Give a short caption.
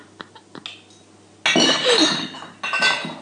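Cooking clatter: metal pots, pans and utensils clinking and knocking, with a glass bottle among them.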